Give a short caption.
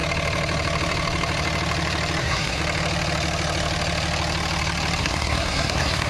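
2005 Dodge Ram 2500 pickup engine idling steadily, heard up close with the hood open.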